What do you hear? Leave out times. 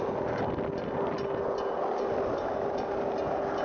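Skateboard wheels rolling fast over asphalt, a steady roar mixed with wind buffeting the microphone.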